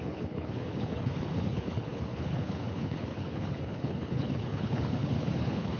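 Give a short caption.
Steady wind rush and road noise on a helmet-mounted microphone while riding a Honda Forza 125 scooter at road speed, with its single-cylinder engine running underneath.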